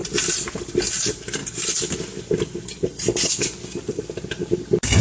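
Chef's knife slicing through a red onion on a plate, a crisp crunch with each stroke, repeated about every half second and then faster. Near the end this gives way to a different sound with low thuds.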